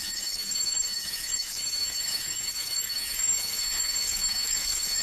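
Steady high-pitched buzzing hiss with two constant whining tones, unchanging throughout.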